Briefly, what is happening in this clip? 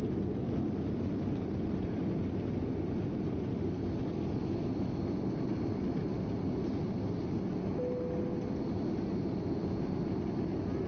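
Airbus A330 jet engines at takeoff thrust, heard inside the passenger cabin: a steady, loud, low roar through the takeoff roll, lift-off and initial climb.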